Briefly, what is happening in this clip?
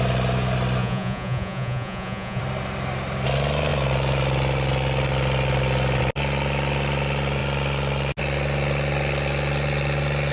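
Tractor diesel engines, a John Deere against a Sonalika, running hard under load in a tochan pull with the two tractors chained back to back.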